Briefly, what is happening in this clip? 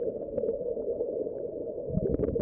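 Underwater sound of a scuba diver's regulator.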